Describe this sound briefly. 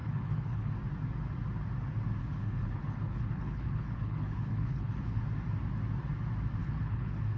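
Steady low rumble of a car driving through a road tunnel, heard from inside the cabin: tyre and engine noise.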